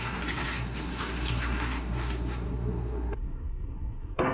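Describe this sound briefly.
A sheet of paper being crumpled into a ball.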